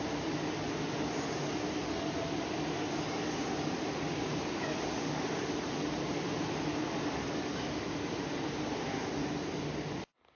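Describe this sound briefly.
Electric express train running past along the platform: a steady rumble of wheels and running gear with a low hum.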